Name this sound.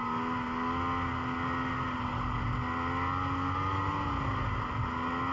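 snowmobile engine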